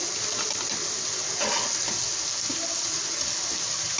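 Sliced onions and fried hilsa fish pieces sizzling steadily in hot mustard oil in a nonstick pan, with a few light clicks from a metal spatula against the pan.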